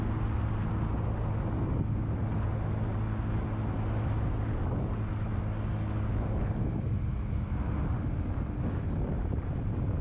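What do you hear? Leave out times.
Big Boy SuperLight 200cc motorcycle engine pulling away and accelerating through the gears. Its pitch climbs.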